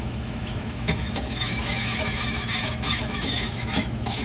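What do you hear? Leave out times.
Large metal balloon whisk stirring thickening cornstarch-and-almond-milk atole in a ceramic-coated pot, with quick runs of swishing, scraping and wire clinking against the pot to keep it from lumping.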